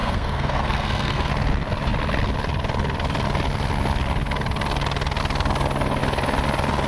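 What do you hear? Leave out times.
Eurocopter AS350 Écureuil helicopter in a low hover: steady rotor and turboshaft sound with a thin high turbine whine.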